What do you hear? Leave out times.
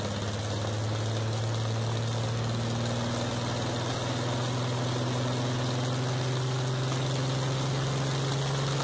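Rolls-Royce Griffon Mk 58 V12 aero engine, 36.7 litre, running on a test trailer with its propeller turning.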